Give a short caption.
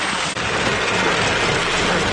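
Heavy thunderstorm rain pouring down, a dense steady hiss.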